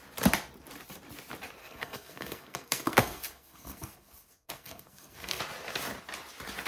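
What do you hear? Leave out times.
A cardboard shipping box being torn open.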